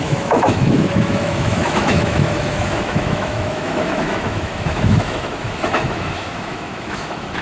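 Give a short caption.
Kintetsu electric train running past at close range, its wheels clacking over rail joints and a whine slowly rising in pitch underneath.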